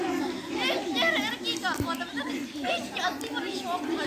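Many children's voices chattering and calling out over one another, with a single sharp click about halfway through.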